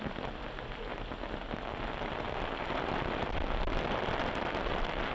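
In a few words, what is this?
rain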